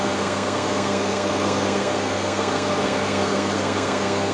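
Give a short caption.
Steady hum of running industrial machinery: a constant low drone with a few unchanging tones, no change in speed or load.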